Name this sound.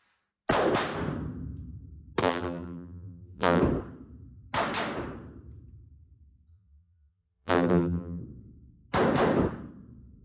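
rifle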